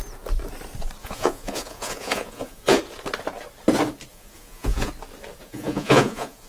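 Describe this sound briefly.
Hands handling cardboard trading-card hobby boxes and tearing off their plastic shrink-wrap: crinkling of the wrap mixed with taps and knocks of the boxes on the table.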